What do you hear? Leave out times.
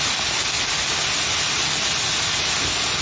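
Raw bacon strips sizzling on a hot round griddle pan.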